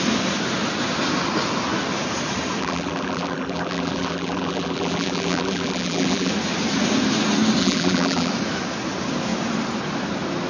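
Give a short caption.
Loaded grain hopper cars of a freight train rolling past: a steady rumble of steel wheels on rail.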